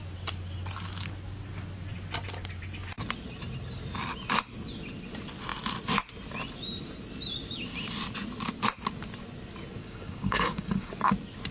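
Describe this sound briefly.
Knife knocking on a wooden cutting board at irregular intervals as ginger and other ingredients are sliced. Short bird chirps come in several times in the background.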